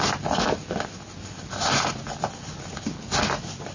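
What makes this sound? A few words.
fabric rustle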